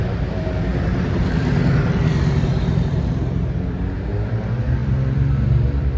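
A motor vehicle's engine running at low speed, a steady low drone that swells a little around the middle.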